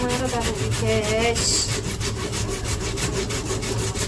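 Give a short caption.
Long stainless-steel rasp grater scraping a pale peeled root into a bowl, in quick, repeated strokes that keep up steadily.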